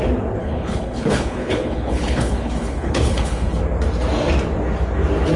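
Handleless kitchen cabinet drawers and doors being opened and shut by hand: two sharp knocks about two seconds apart, and a softer one near the end.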